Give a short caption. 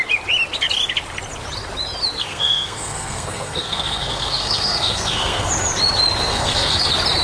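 Birdsong ambience.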